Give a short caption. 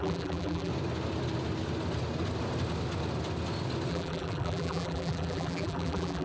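Combine harvester running steadily under load while cutting rice: a continuous drone of the engine and the header and threshing machinery, heard close up from the operator's platform.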